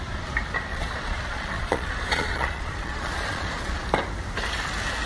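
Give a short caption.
Shallow muddy floodwater sloshing across a street: a steady watery hiss broken by a few short, sharp splashes.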